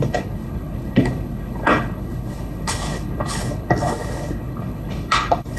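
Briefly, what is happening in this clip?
Kitchen handling sounds.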